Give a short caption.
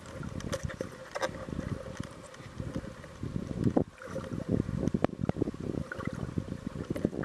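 Muffled underwater noise picked up by a submerged camera: uneven low water rushing and sloshing, with a faint steady hum underneath and a few sharp knocks.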